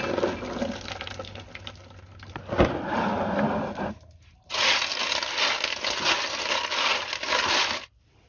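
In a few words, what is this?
snail shells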